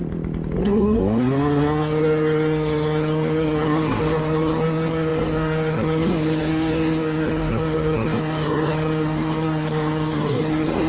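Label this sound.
string trimmer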